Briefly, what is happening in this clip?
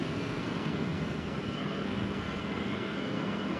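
Steady engine drone.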